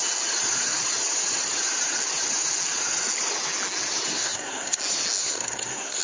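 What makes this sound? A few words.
fishing reel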